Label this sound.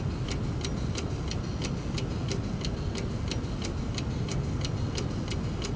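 clock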